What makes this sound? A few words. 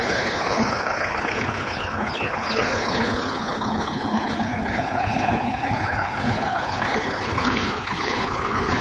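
engine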